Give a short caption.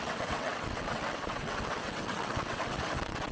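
A long string of firecrackers going off in a continuous rapid crackle, starting suddenly.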